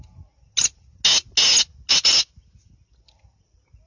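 Black francolin giving its harsh, grating call: five notes in about a second and a half, a short first note, a longer one, a longest third, then two quick closing notes.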